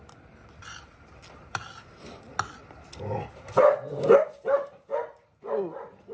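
A dog barking and yelping in a quick run of short calls from about halfway in, the loudest sound here. Before that, a few light clinks of metal cutlery on a plate.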